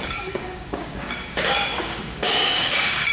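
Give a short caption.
Weight plates and collars being changed on an Olympic barbell's sleeves: several sharp metallic clinks that ring on briefly.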